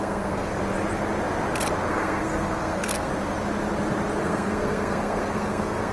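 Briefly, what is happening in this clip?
Steady distant drone of a DD51 diesel-hydraulic locomotive's engines hauling a freight train, echoing across the valley as the train goes out of sight.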